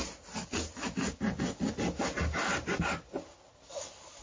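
Kitchen knife cutting a halved blood orange into wedges on a wooden tabletop: a rapid run of short cutting and scraping strokes that stops a little over three seconds in, followed by faint handling of the fruit.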